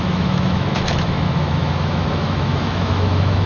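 A steady low mechanical hum of a running machine, with a few light clicks near the start and again about half a second in.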